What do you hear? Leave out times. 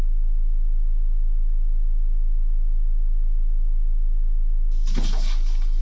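A steady low hum throughout.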